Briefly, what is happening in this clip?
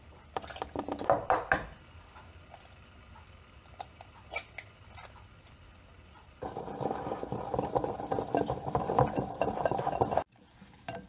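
A metal wire whisk beating pancake batter in a ceramic mixing bowl.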